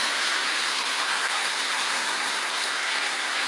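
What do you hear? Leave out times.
HO scale model freight train running on the layout track.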